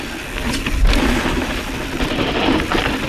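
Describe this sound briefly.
Mountain bike riding down a steep, narrow dirt line: tyres rolling over dirt and loose rock, with knocks and rattles from the bike.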